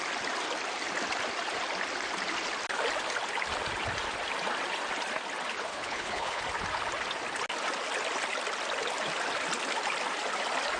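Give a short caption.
Shallow river water flowing steadily over stones and through a woven bamboo fish trap, a continuous rush of water.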